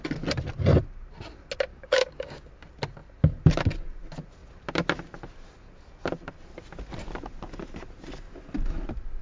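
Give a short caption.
Objects being handled at close range: irregular clicks, knocks and rubbing, with jangling like keys, over a faint low steady hum.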